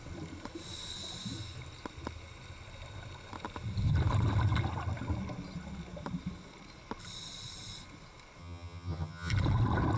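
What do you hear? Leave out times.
Scuba diver breathing through a regulator underwater: a short hiss on each inhale and a low bubbling rumble on each exhale.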